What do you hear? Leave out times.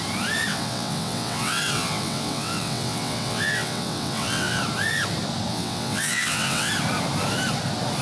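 Brushless motors and propellers of a 100 mm mini racing quadcopter in flight, giving a whine that swings up and down in pitch again and again with the throttle, with a few brief rushing swells of air noise as it passes.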